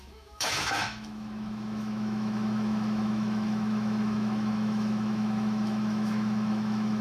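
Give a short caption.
MIG welding with a Miller Millermatic 211.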